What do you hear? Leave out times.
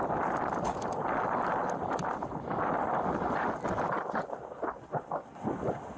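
Handling noise on a body-worn camera.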